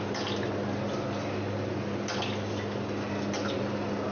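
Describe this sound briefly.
Cooking oil being poured into a nonstick frying pan, dripping and trickling, over a steady low hum with a few faint ticks.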